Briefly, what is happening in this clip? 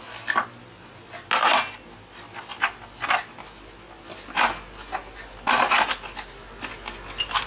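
Metal clinks, rattles and knocks as the metal bar grille door is handled and fitted into the aluminium-framed front of a bird travel box.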